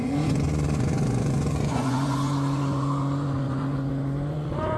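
Two Audi cars, an A4 saloon and an A3 hatchback, launching side by side from a standing start. Their engines rev up quickly, then hold steady at high revs as they pull away.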